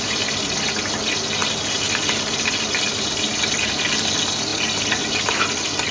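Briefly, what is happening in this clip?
Whole spices sizzling steadily in hot oil in a stainless steel pot, the frying for a curry base.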